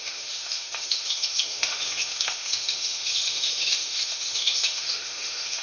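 Stuffed bitter gourds (karela) shallow-frying in hot oil in a steel kadhai: a steady sizzle full of small crackles and spits.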